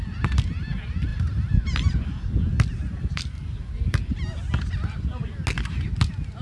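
A beach volleyball rally: a string of sharp slaps as players hit the ball with their hands and forearms, with wind on the microphone. Wavering high calls come in between the hits.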